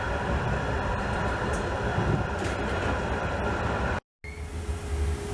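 Tram running on rails, heard from inside the driver's cab: a steady low rumble with a few faint clicks. The sound cuts out for a moment about three and a half seconds in, then the rumble resumes with a steady whine that slowly rises in pitch.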